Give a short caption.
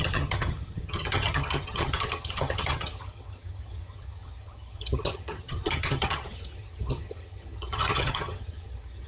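Typing on a computer keyboard.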